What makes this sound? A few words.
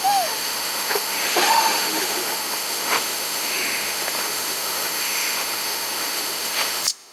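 insects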